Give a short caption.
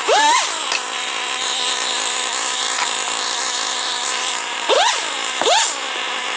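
Husqvarna T540 XP Mark III two-stroke chainsaw running, its engine revved up sharply several times.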